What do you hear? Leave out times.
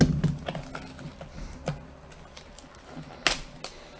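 Plastic shrink wrap on a trading-card box being cut and peeled off: irregular crinkles, clicks and scrapes of the cellophane.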